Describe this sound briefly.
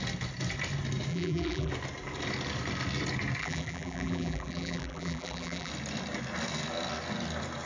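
A Thomas & Friends toy train running along its track: a steady whir from its small geared motor, with a few light clicks.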